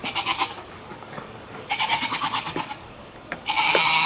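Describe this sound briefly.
Goats bleating over and over.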